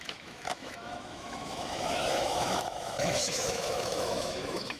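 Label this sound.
skateboard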